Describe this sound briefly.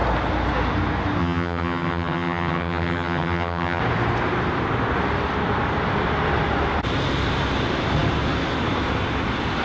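Steady freeway traffic noise: a continuous rumble of vehicle engines and tyres.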